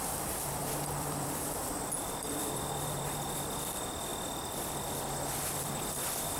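Field crickets and other insects chirring steadily in tall summer grass, a high continuous trill. A second, lower insect tone sets in about two seconds in. Light rustling and small clicks come from a dog pushing through the grass.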